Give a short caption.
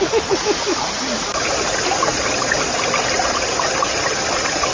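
Shallow, clear stream trickling over stones and pebbles, a steady even sound of running water.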